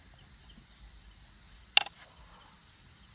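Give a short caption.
Insects trilling steadily at a high pitch.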